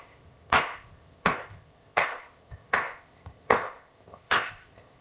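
Steel bench scraper chopping a rope of potato gnocchi dough into small pieces on a wooden pastry board: seven sharp knocks, about one every three-quarters of a second, each with a brief ring.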